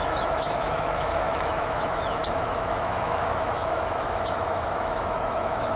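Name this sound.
bird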